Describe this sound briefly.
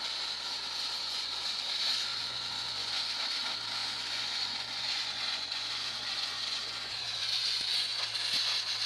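Wet-blasting nozzle spraying water mixed with sand at about 90 psi onto the steel body panels of a Jeep CJ6 to strip the paint.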